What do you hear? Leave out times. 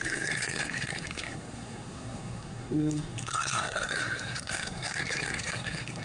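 Arak poured from a small glass carafe into small shot glasses, in two pours with a pause between them.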